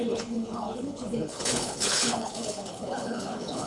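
Indistinct voices murmuring in a small room, no words clear, with a short burst of hissing noise about halfway through.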